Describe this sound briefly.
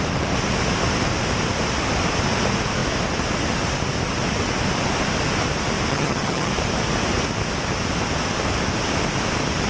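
Steady rush of airflow over a camera mounted outside on the tail of a Piper Tomahawk light aircraft in flight: an even noise with no clear engine note standing out.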